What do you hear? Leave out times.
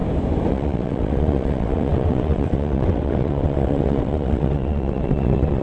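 Honda PCX 125 scooter's single-cylinder engine running under way, with wind and road rumble.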